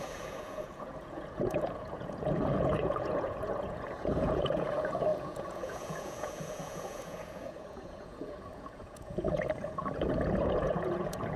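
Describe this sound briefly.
Scuba regulator breathing heard underwater.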